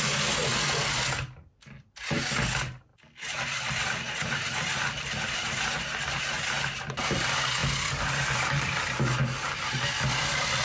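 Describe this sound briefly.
Remote-control trackless toy train's small motor and gears whirring as it drives.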